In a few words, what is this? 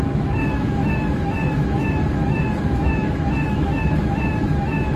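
animal cry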